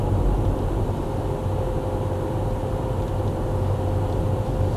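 Car driving slowly on a paved village road, heard from inside the cabin: a steady low engine and road rumble with a faint constant whine over it.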